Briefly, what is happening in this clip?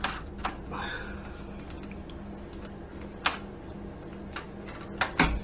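A few light clicks and knocks as a compressor fridge is handled and switched on, over a faint steady low hum.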